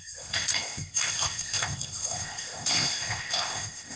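Wooden chopsticks clicking and tapping against a ceramic plate: about half a dozen sharp, irregular clicks, the loudest about three seconds in.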